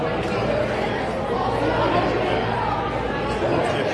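Many people talking at once in a large hall: indistinct chatter with no single voice standing out.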